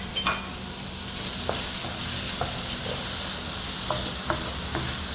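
Shrimp with minced garlic and ginger sizzling steadily in hot oil in a pan as they are stir-fried, with a few light clicks scattered through.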